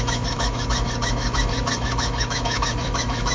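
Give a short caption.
Jeweler's saw cutting out a metal monogram pendant on a wooden bench pin: fast, steady rasping strokes of the fine blade.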